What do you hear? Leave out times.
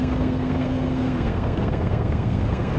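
Motorcycle pulling away and riding along: engine, road and wind noise rushing over the rider-mounted microphone.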